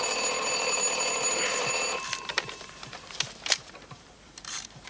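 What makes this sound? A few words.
telephone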